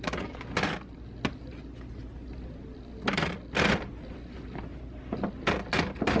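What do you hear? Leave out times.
Plastic clothes hangers clicking and clattering in short bursts as dresses are slipped off them and set down on a counter, with fabric rustling. Six or so separate bursts.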